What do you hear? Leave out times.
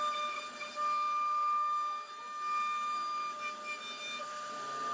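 CNC router spindle whining at a steady high pitch while its bit carves a relief pattern into a wooden panel, the cutting noise rising and falling as the bit moves through the wood.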